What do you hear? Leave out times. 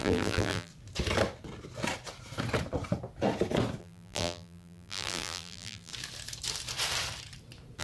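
Paper fast-food packaging being handled: a small paper food bag and a paper liner sheet crinkle and rustle in irregular bursts.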